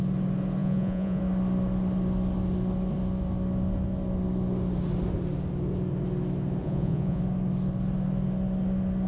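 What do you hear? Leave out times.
Jet ski engine running steadily at speed, with rushing water and spray from the hull and wake.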